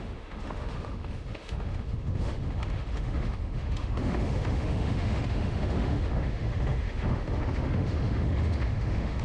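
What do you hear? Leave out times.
Wind buffeting the microphone of a camera carried on a moving mountain bike: a loud, steady low rumble.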